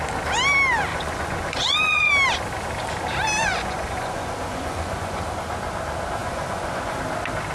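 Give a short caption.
Newborn kittens, eyes still closed, mewing.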